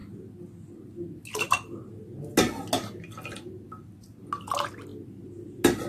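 A small glass dipped into a metal pot of milk and lifted out to pour: scattered light clinks of glass against the pot, with dripping and splashing milk.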